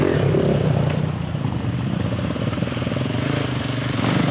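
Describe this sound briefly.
Several dirt bike engines running and revving as riders come through one after another, the pitch rising and falling with the throttle.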